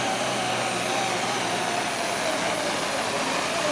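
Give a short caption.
Turbocharged diesel Super Stock pulling tractor running at full throttle under heavy load while dragging a weight sled. The engine noise is loud and steady, with a tone that wavers slightly in pitch.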